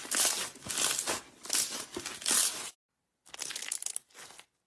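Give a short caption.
Slime studded with foam beads being squeezed, pressed and stretched by hand, giving a sticky crackling and popping.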